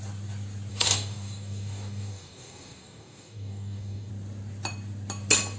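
Kitchenware clinks: a sharp knock about a second in, then a few clinks near the end as a spoon meets the plastic mixing bowl of bread cubes and egg. Under them runs a steady low hum that drops out for about a second midway.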